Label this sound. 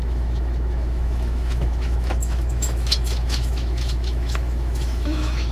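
road noise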